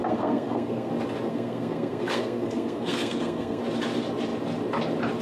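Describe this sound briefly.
A few light knocks and short scrapes as a metal level is held and shifted against the drywall, over a steady low hum.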